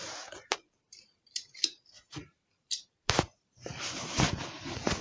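Plastic toys being handled: scattered sharp clicks and brief rustling scrapes, growing busier over the last second and a half.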